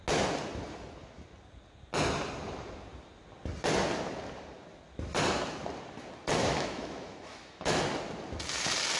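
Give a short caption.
Aerial fireworks bursting overhead.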